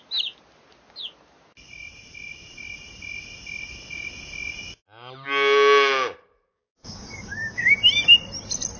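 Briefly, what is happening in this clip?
A run of different animal sounds.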